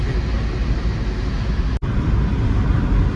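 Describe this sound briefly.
Steady road and engine noise inside a moving car's cabin, heavy in the low end.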